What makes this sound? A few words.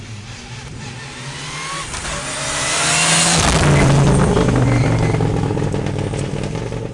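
rally car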